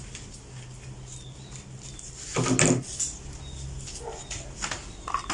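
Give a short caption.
Banana leaf being folded and pressed by hand into a wrapper, with crinkling rustles and scattered sharp clicks.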